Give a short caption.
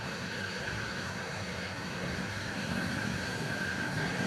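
RhB G 4/5 narrow-gauge steam locomotive No. 108 moving slowly past, tender first. Steam hisses steadily with a thin high tone, and the rumble of the wheels and running gear grows louder as the engine draws near.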